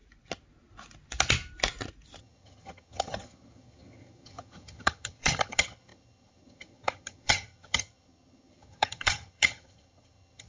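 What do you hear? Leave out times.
Small handheld stapler being squeezed through paper again and again, each stroke a sharp cluster of clicks.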